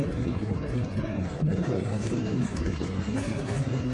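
Loud, steady babble of many voices and low room rumble in a crowded room, with no single voice standing out.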